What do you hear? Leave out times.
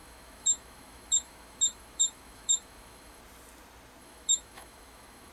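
Key-press beeps from a JEC total station's keypad.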